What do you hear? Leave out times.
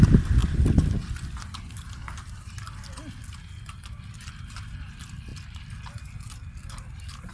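Hooves of two ponies clip-clopping at a walk on a paved road as they pull a carriage, with short clicks throughout.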